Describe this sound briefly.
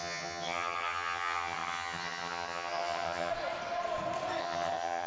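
Basketball bouncing on a hardwood gym court during play, mixed with unclear voices of players and spectators, echoing in a large gym hall.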